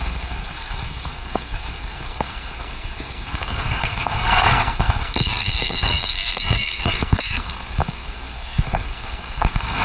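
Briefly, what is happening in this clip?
Click-and-pawl fly reel ratcheting as line runs through it, in three spells.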